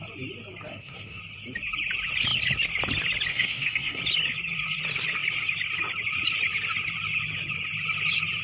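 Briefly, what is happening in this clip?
A large flock of young broiler chicks peeping together: a dense, continuous chorus of high cheeps.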